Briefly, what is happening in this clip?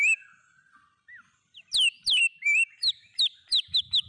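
Cucak ijo (greater green leafbird) singing in fast runs of loud whistled notes that sweep down in pitch. There are five bouts with short pauses between them, broken by a few brief harsh, noisy bursts.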